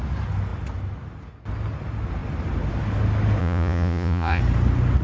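Low steady rumble of an idling vehicle engine outdoors, with wind noise on the microphone; the sound drops out briefly about a second in. A man says "hi" near the end.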